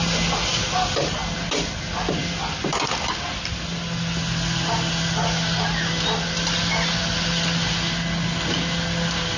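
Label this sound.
air conditioner unit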